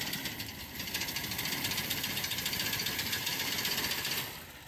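Three-wheel mini reaper running while cutting standing wheat: its small engine and reciprocating cutter bar make a loud, fast, even clatter. The sound drops away sharply near the end.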